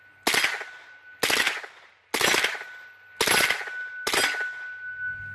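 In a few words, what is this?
machine gun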